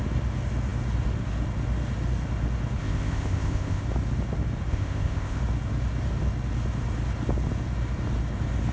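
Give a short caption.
Ferry under way: its engine runs as a steady low hum, with wind and rushing water over it and wind buffeting the microphone.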